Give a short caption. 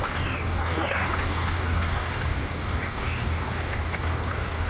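Short bursts of water splashing at the river's edge.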